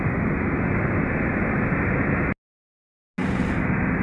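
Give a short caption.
Steady road and engine noise heard inside a car's cabin while driving at highway speed.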